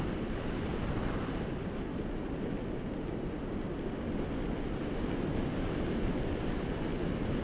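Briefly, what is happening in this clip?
Airflow of a paraglider in flight buffeting an action camera's microphone: a steady, loud low rumble of wind noise.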